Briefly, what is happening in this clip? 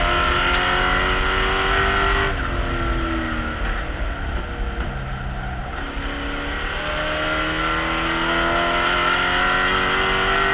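Race truck's V8 engine heard from inside the cockpit, lapping an oval.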